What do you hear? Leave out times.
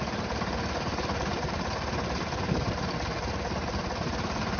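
TAF forestry skidder's diesel engine running, its pitch rising and falling several times.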